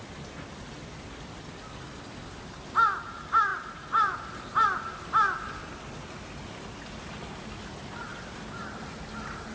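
A crow cawing five times in quick succession, about two caws a second, then four fainter caws a few seconds later, over a steady background hiss.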